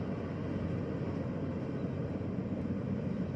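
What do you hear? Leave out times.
Yanmar rice combine harvester running steadily while harvesting, its engine making an even drone.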